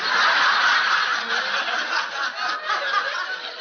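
Audience laughing. The laughter breaks out at once, is loudest in the first second and slowly dies down.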